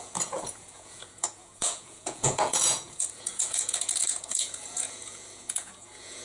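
A metal spoon tapping and cracking eggshells over a glass mixing bowl: one sharp tap, then a quick cluster of clicks and scrapes as the shell is broken open, and a few lighter clicks after.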